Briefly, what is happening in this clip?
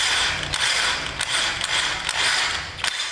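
Electric drill slowly boring through steel bed rail angle iron at low speed to keep the metal cool. The rough cutting noise is broken by frequent short pauses.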